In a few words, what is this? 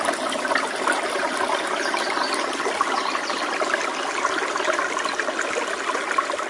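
stream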